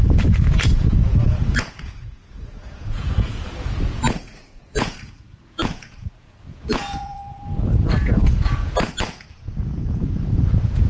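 9mm Glock 34 pistol firing shots in short, irregularly spaced strings, with a steel target ringing briefly just after a shot a little past halfway. A low rumble of wind and movement on the head-mounted camera runs under the stretches where the shooter moves.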